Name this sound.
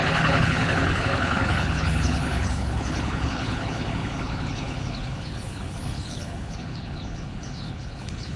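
traffic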